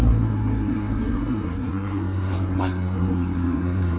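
Car engine running, heard from inside the cabin as the car moves slowly. Its note sags a little around the middle and picks up again near the end, with one brief click about three seconds in.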